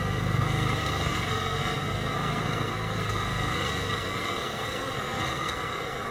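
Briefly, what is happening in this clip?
Farm tractor with a rear-mounted forestry mulcher running steadily as it grinds stumps and brush: a steady high whine over a low, shifting engine rumble.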